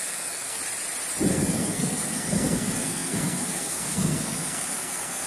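Thunder during a rainstorm: steady rain falls throughout, and about a second and a half in a loud low rumble of thunder starts suddenly and rolls on for about three seconds, swelling several times before dying back to the rain.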